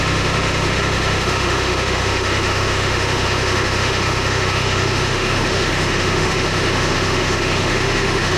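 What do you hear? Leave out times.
Kubota compact tractor's diesel engine running steadily while the front loader is worked.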